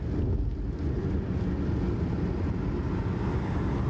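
Steady noise of a car driving on a wet road, heard from inside the cabin: low engine and road rumble with tyre hiss.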